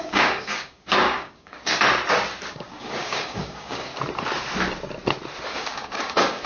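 Bed parts being unpacked: two sharp knocks about one and two seconds in, then a steady rustle of plastic wrapping and cardboard with small clicks.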